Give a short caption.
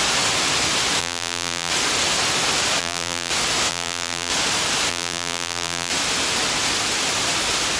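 Heavy downpour of rain and hail.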